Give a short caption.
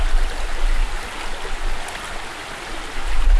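Creek water flowing, heard from underwater through a camera's waterproof housing: a steady muffled hiss of moving water.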